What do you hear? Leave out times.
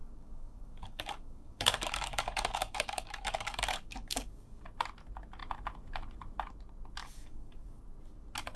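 Typing on a full-size computer keyboard: several runs of rapid keystrokes, with slower, scattered key presses between them.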